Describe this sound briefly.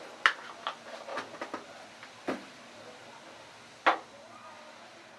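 Sharp metal knocks and clicks of a nonstick frying pan being handled on a gas stove's burner grate.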